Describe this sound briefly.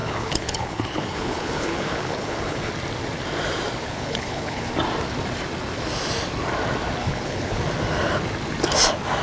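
Pork and kimchi stir-fry sizzling steadily on a large cast-iron cauldron-lid griddle, with scattered clicks of chopsticks against the pan and bowls.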